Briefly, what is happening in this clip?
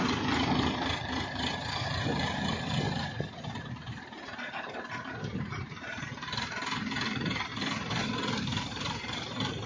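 Diesel engine of an ACE pick-and-carry mobile crane running under load as it hoists a bundle of concrete railway sleepers.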